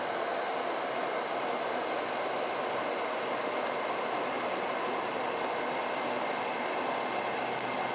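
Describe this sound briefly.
SRT Dark Red Line electric commuter train (Hitachi AT100) running into the platform with a steady rolling noise.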